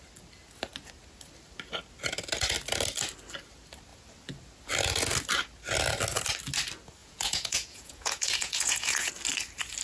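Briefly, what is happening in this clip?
A blade cutting through dry, brittle bar soap: irregular crackling and crunching as the soap splits and crumbles, with short scraping strokes.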